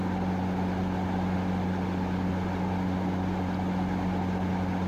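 A steady low machine hum, holding one pitch throughout.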